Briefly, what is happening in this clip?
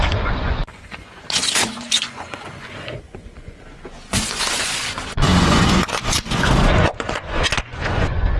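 A car tyre slowly rolling over and crushing soft and crunchy objects on asphalt, in several short clips that cut abruptly from one to the next.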